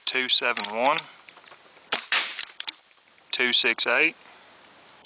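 Sterling pump paintball marker powered by a 12-gram CO2 cartridge firing: a sharp pop about two seconds in, followed by a few quick clicks, and another pop near the end.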